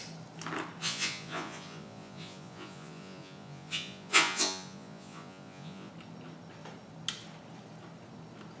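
Close-up eating sounds: corn on the cob being bitten and chewed, with sharp wet clicks and smacks of lips and fingers being sucked, the loudest about four and a half seconds in. A low steady hum underneath.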